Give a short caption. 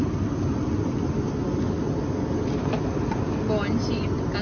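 Steady airliner cabin noise in flight, a constant low rush of engine and airflow, with faint voices in the background.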